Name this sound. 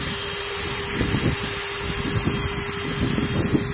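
drill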